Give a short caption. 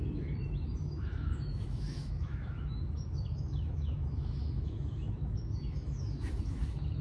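Birds chirping outdoors over a steady low rumble of background noise.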